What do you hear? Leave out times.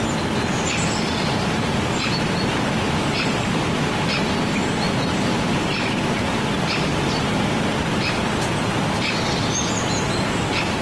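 Outdoor ambience of birds calling and chirping over a steady low rumble.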